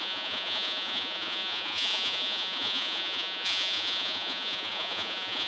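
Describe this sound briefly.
Powder stick packing machine running.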